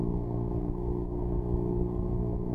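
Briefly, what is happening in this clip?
BMW R nineT Pure's 1170 cc boxer twin running steadily at highway cruising speed through a Competition Werkes slip-on exhaust with a 1.5-inch dB killer fitted.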